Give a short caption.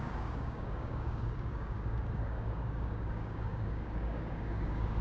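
Road noise on a wet road: a steady low rumble.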